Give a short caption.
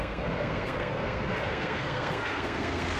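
Airbus H145M twin-turbine military helicopter flying past overhead: loud, steady rotor and turbine noise.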